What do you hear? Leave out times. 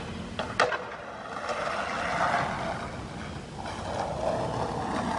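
Skateboard wheels rolling on concrete.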